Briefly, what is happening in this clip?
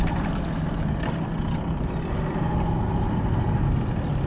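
Small outboard motor running steadily under heavy wind rumble on the microphone.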